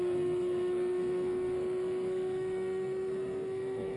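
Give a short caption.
Supercharged, methanol-fed 1988 Honda CBR250R four-cylinder engine running at high revs.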